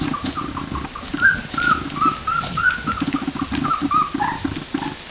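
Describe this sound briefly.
Three-week-old Border Collie puppies play-fighting: short high squeaks and yips, repeated low grumbling growls, and scuffling with small clicks of claws and paws.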